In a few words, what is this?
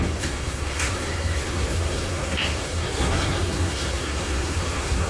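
cooking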